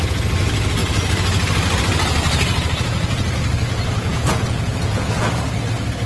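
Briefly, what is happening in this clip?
Road vehicle noise while travelling.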